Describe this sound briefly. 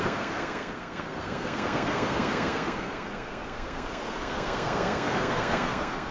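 Rushing water.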